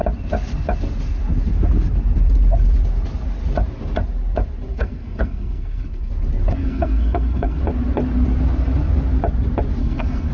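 Cleaver chopping roast meat: a quick run of sharp chops, about four or five a second, near the start, then shorter bursts of chops with pauses between, over a steady low rumble.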